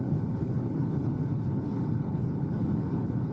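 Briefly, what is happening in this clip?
Boeing 757-200 engines at climb power, heard inside the cabin over the wing just after takeoff: a steady low rumble of engine and airflow noise with a faint, constant whine on top.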